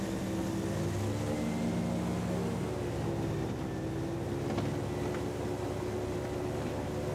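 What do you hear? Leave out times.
Airboat's engine and propeller running loud and steady while crossing river ice.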